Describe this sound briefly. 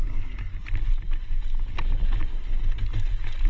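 Mountain bike riding fast down a dry, loose dirt trail: tyres crackling over dirt and stones, with the bike rattling and knocking over bumps.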